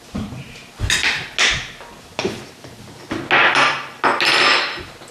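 A spoon clinking and scraping inside a plastic canister of cornstarch as it is scooped, with the plastic lid handled and set down: a series of sharp clicks and knocks, busiest and loudest in the last two seconds.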